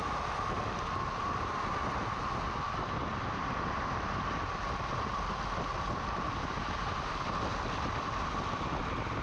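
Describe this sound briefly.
Steady wind rush over the camera microphone, mixed with the rolling roar of an unpowered drift trike's wheels on asphalt during a fast downhill run.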